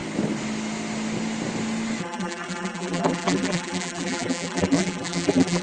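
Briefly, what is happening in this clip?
Yamaha 40 hp outboard motor running under way, its steady engine note mixed with the rush of the wake and wind buffeting.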